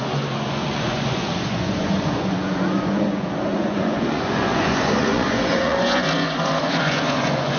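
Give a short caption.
Several super truck race trucks lapping a paved short oval at racing speed. Their engines drone continuously, and the notes rise and fall as trucks pass one after another.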